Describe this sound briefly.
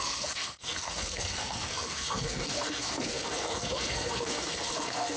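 Water running steadily.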